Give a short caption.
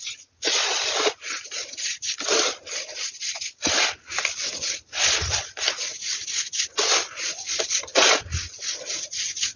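Hands crushing, raking and rubbing baking soda powder: a crunchy, scratchy rustle in short irregular bursts, sped up, with a few sharp clicks.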